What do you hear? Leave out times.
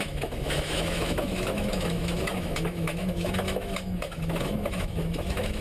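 Toyota Yaris rally car's engine heard from inside the cabin, its revs repeatedly climbing and dropping as it is driven hard through gears and corners. Loose gravel crunches and rattles against the car throughout.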